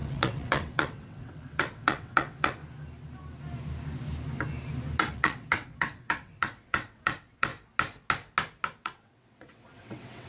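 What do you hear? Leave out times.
Wooden mallet striking a carving gouge as it cuts flutes into the wooden border of a relief carving.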